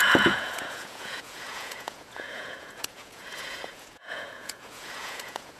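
Small pieces of sports tape being handled between the fingers, with faint clicks and rustles. A louder noisy burst opens the sound, and soft breaths through the nose come and go about every second and a half.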